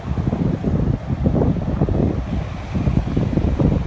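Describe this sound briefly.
Emergency-vehicle siren in a fast yelp.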